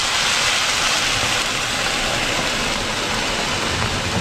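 Water poured from a glass into a hot frying pan of fried meat and vegetables under a layer of rice, the first of the water for plov, sizzling with a loud steady hiss that eases a little toward the end.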